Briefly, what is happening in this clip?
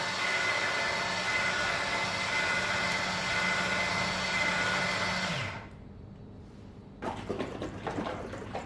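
A compact vertical slow juicer's motor runs steadily while juicing cucumber, pineapple and apple, a continuous hum with a whine.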